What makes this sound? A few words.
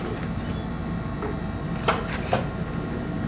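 restaurant noise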